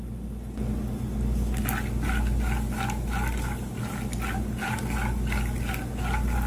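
Raw peanuts frying in oil in a non-stick pan, stirred with a silicone spatula: a run of short, even stirring strokes, about two to three a second, from about two seconds in until shortly before the end, over a steady low rumble.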